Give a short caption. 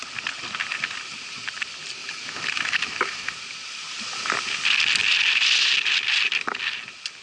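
Kayak paddle strokes dipping and splashing in floodwater.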